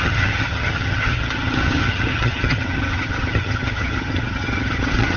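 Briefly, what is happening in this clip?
Yamaha Raptor 250 ATV's single-cylinder four-stroke engine running at a fairly steady throttle over a woods trail.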